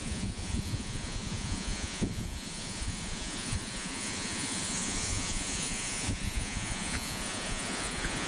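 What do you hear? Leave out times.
Police helicopter running on the ground: a steady, continuous engine and rotor noise.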